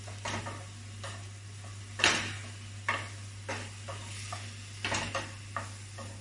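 Wooden spatula stirring calamari rings in a frying pan, knocking against the pan in irregular taps, the loudest about one and a half seconds in and again about four and a half seconds in, over a faint sizzle of frying.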